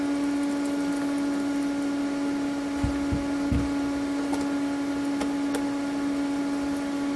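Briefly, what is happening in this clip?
Steady hum of a Hewlett-Packard spectrum analyzer's cooling fan, with a few light clicks and knocks.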